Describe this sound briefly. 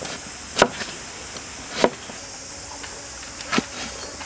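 Large kitchen knife chopping vegetables on a wooden cutting board, each stroke a sharp knock of the blade on the wood.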